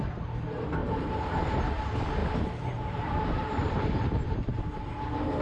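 Breakdance fairground ride running at speed, heard from one of its cars: a loud, continuous low rumble and rattle from the spinning cars and turntable, with a steady high tone over it.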